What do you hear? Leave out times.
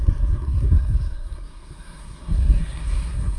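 Four JetsMunt 166 turbines of a giant RC model Airbus A380 running at low power on landing, a high-pitched whine that falls slowly as the model comes in over the grass and rolls out.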